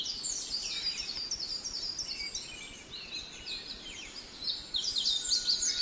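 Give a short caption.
A dense chorus of small birds chirping: a steady stream of quick, high, falling notes from many birds at once.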